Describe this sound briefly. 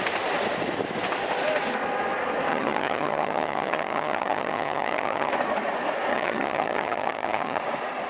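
Electric multiple-unit suburban train running past close by, a steady rolling noise of its coaches' wheels on the rails.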